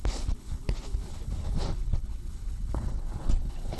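Wind buffeting an outdoor microphone: a loud low rumble broken by irregular sudden thumps, the strongest about three and a half seconds in.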